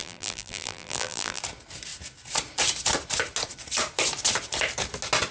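A small deck of oracle cards shuffled by hand: an irregular run of quick flicks and taps as the cards slide and knock against each other.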